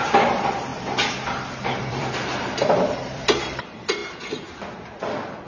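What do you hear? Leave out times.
Metal shovel scraping across a concrete slab and scooping up clumps of dirt and mortar debris in a series of short, uneven strokes.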